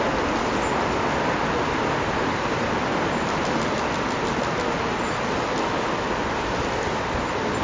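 Steady rushing of a fast-flowing river. A short high chirp, about seven and a half seconds in, is the loudest event.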